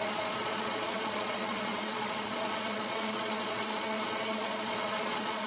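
Countertop blender motor running steadily at one constant speed, re-blending a strawberry gelatin mixture that had separated into foam and liquid.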